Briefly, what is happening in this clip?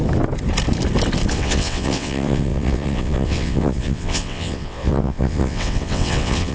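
Downhill mountain bike ridden fast over a rough dirt trail: tyres rumbling on dirt and the bike rattling and knocking over roots and bumps, with heavy wind buffeting on the action camera's microphone.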